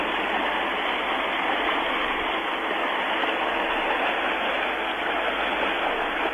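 Steady rushing noise with no distinct sounds in it, dipping briefly near the end, on a dull, treble-less old broadcast soundtrack.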